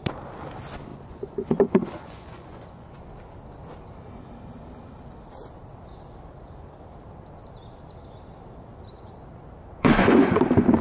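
A few clicks and a sharp knock, then after a long pause a single loud firecracker bang set off in a metal canister, ringing on for about a second. The blast tears a hole in the canister.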